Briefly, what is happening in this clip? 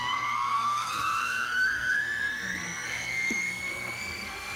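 Black & Decker electric hand mixer beating egg yolks in a stainless steel bowl.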